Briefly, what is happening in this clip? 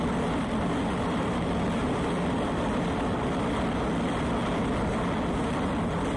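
Steady low rumble and rush of the icebreaker USCGC Polar Star underway, heard on deck: ship machinery with wind noise.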